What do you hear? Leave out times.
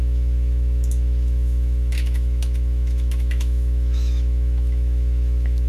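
A steady low electrical hum runs throughout.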